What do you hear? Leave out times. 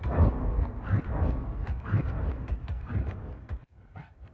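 Vinyl record scratching on a turntable.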